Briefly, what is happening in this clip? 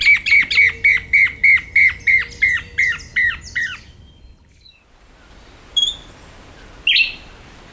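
Pale-legged Hornero pair duetting.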